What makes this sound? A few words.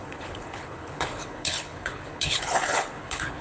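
ladle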